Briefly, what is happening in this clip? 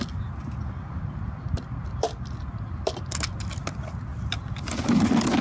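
Plastic clicks and knocks as a reach-grabber on a long pole grips, lifts and tips a plastic wastebasket.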